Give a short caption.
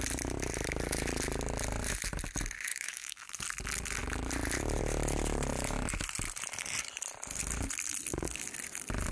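Musique concrète built from close-miked crunching and crumpling sounds over a deep low rumble.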